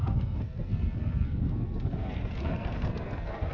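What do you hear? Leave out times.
Wind buffeting the camera of a mountain bike ridden fast down a gravel trail, with the tyres crunching and rattling over loose gravel.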